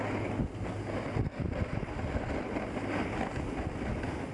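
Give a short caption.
Continuous rush of wind buffeting the microphone, mixed with the hiss and scrape of a snowboard sliding over packed snow during a run.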